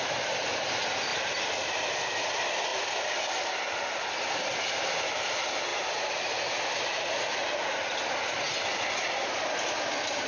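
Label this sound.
freight train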